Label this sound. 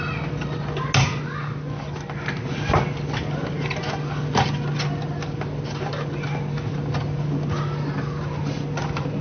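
computer case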